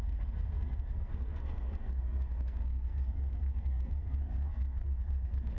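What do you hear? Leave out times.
Jeep Cherokee XJ's 4.8-litre LS V8 heard from inside the cabin, running low and steady.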